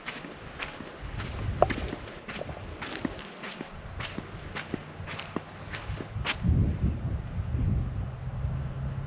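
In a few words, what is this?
footsteps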